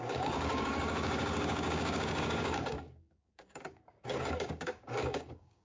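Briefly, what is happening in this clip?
Electric sewing machine stitching hook-and-loop tape onto fabric in several separate runs. Each run starts with a short rising whine as the motor speeds up.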